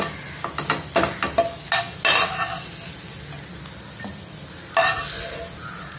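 Steel spoon scraping and clinking against a nonstick frying pan as fried brinjal poriyal is scooped out. A quick run of clinks comes in the first two and a half seconds, then one sharper, ringing clink about five seconds in.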